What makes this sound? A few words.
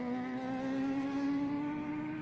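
racing motorcycle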